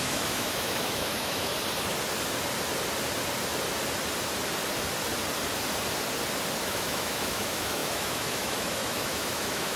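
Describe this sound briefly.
Rain-swollen waterfalls in heavy flood.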